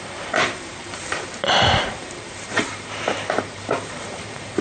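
Scattered light clicks and ticks of a motorcycle fairing bolt being unscrewed by hand, fingers knocking on the plastic panel, with a brief louder rustle about one and a half seconds in.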